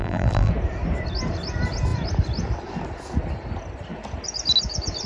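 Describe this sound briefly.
Wind gusting on the microphone as a low, uneven rumble.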